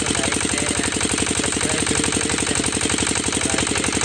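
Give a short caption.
Engine of a well-side water pump set running steadily, with a fast, even knocking beat.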